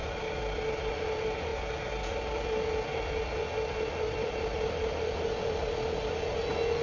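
Overhead drill running with a steady hum while its twist bit bores into a crankshaft counterweight, removing metal to correct the crank's imbalance. The hum grows a little louder near the end.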